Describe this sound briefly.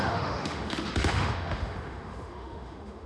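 Aerial fireworks shells bursting with sharp bangs.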